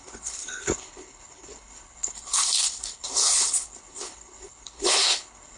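Close-miked chewing and crunching of a mouthful of pan-fried conger eel, with a few short crunchy bursts from about two and a half to five seconds in.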